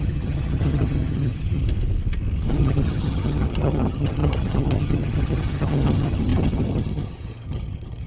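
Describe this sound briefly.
Downhill mountain bike rolling fast over a loose dirt trail: wind buffeting the camera microphone over the noise of the tyres on the dirt, with scattered clicks and rattles from the bike over bumps.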